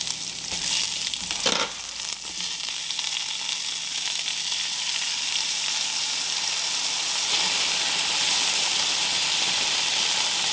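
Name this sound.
frying food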